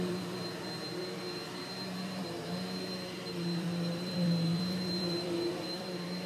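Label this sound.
vacuum cleaner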